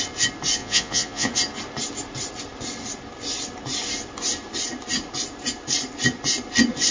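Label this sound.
sponge brush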